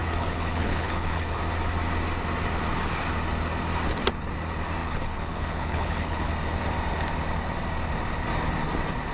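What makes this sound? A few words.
scooter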